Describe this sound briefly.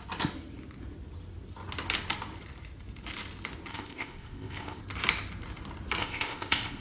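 Scattered light clicks and clacks of metal parts being handled as a new bicycle saddle's rails are worked into a two-bolt seatpost clamp and a hex key is fitted to a clamp bolt.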